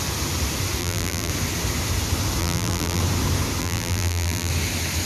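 Ground-level jet fountain splashing: a steady rush of water from many jets falling back onto the pavement.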